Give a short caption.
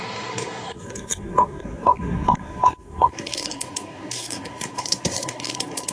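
Wooden craft sticks being taken from a tray and laid down on a wooden tabletop, making light clicks and taps.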